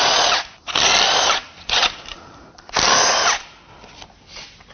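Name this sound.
power tool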